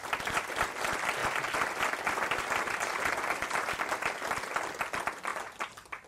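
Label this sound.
applause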